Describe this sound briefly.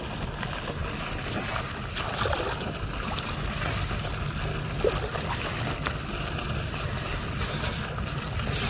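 Fishing reel being wound in repeated short spells, a whirring that starts and stops about a dozen times.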